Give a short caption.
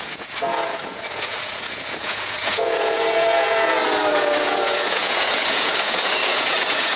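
Amtrak passenger train approaching and passing at speed: its locomotive horn sounds several blasts, a long one, a short one.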